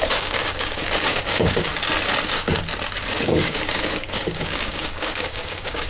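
Crinkling and rustling with irregular light clicks as plastic crankcase-ventilation hoses and connectors are handled and pushed into place, with a few short duller knocks about one, two and three seconds in.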